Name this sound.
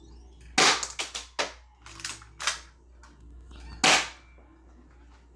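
airsoft gun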